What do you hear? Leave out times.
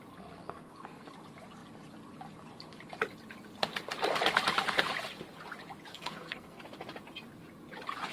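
A dog moving about in a shallow inflatable paddling pool: water splashing and sloshing in a few loud bursts.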